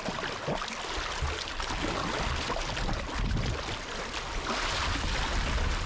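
Paddling on a river: moving water and paddle splashes, with wind rumbling on the microphone.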